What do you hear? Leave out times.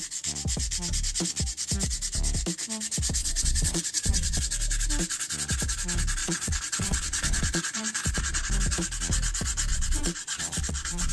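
Wooden knife handle being sanded by hand with coarse 80-grit sandpaper to shape it.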